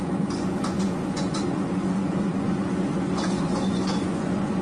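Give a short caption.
Commercial gas wok range and its kitchen exhaust running with a steady drone, while a metal ladle clanks and scrapes repeatedly against a steel wok during a stir-fry, with sizzling food.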